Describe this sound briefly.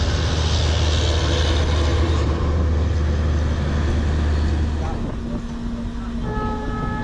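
Heavy low rumble and running noise of a moving Indian passenger train, heard from inside the coach with wind on the microphone.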